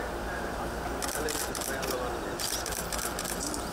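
Still-camera shutters clicking in quick bursts, several runs of rapid clicks.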